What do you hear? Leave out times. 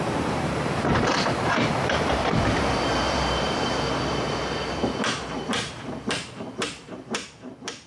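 Wooden double doors of a shed being swung shut.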